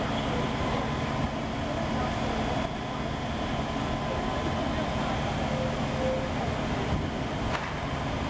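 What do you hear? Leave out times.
Fire trucks' diesel engines idling, a loud, steady drone with a constant low hum that does not change.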